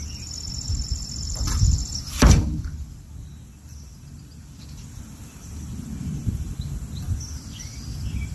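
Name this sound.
bow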